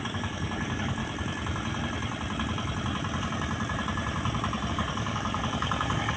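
Small wooden fishing boat's engine running steadily across the water, its rapid even chugging growing a little louder from about halfway in.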